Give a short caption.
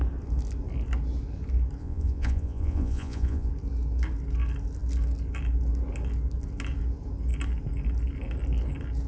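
Scratchy rustling and small irregular clicks of fingers wrapping chenille and thread around a jig hook held in a fly-tying vise, over a steady low hum.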